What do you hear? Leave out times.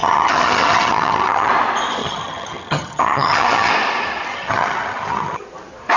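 Racquetball rally.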